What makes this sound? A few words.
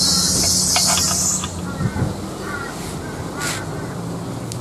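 insects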